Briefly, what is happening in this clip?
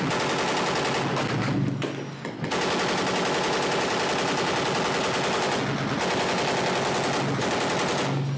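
Sustained automatic-weapon fire in long, near-continuous bursts broken by short gaps.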